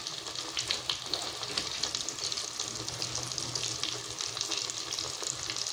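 Samosas deep-frying in hot oil in a kadhai: a steady sizzle with many small crackles and pops.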